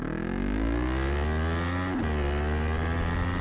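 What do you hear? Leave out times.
Kawasaki Z400's parallel-twin engine through a Hotbodies MGP slip-on exhaust.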